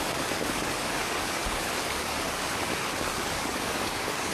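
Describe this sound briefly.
Heavy rain falling steadily on forest foliage and wet ground, an even hiss with scattered drop ticks.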